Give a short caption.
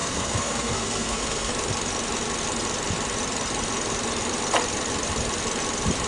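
Subaru Legacy's EJ25 2.5-litre flat-four engine idling steadily.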